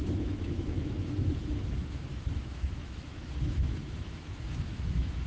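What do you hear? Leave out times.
Thunder rumbling over steady rain.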